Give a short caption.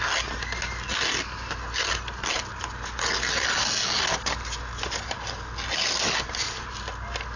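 An old book page being crumpled and torn by hand to distress it, heard as bursts of dry paper crinkling and ripping.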